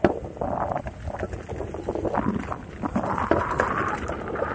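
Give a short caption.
Gotway MSuper Pro electric unicycle riding along a dirt trail: wind buffeting the microphone over steady tyre and ride noise.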